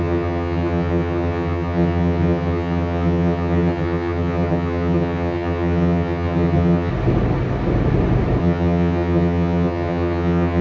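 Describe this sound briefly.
Steady low drone of a semi-truck's diesel engine idling, heard from inside the cab.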